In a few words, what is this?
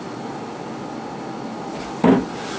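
dartboard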